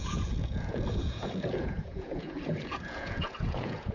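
Water slapping against the hull of a small drifting boat, with wind buffeting the microphone and irregular knocks and bumps of movement on deck.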